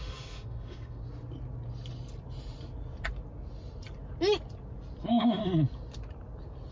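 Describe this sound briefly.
A child eating an ice-cream popsicle: small wet licking and chewing clicks over a steady low hum in the car cabin.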